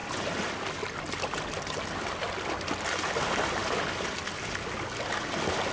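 Sea water lapping and splashing, with short irregular splashes and one sharper splash about five and a half seconds in, over a faint low steady hum.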